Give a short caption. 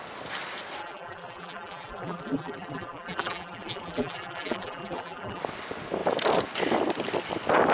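Bicycle rolling over paved sidewalk, heard from a bike-mounted action camera: a steady rush of tyre and road noise with scattered light clicks and rattles from bumps.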